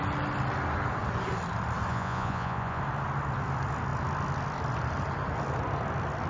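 A steady, even roar of outdoor background noise with a low rumble underneath. The BMX rider's run over the dirt jumps does not stand out from it as separate landings.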